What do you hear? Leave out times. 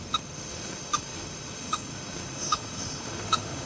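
Radio-tracking receiver picking up a transmitter's pulsed signal.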